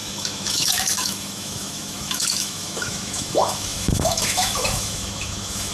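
Water splashing at an aquarium's surface in several short bursts as large predatory fish strike at food dropped in, with a sharp knock about four seconds in, over a steady low hum.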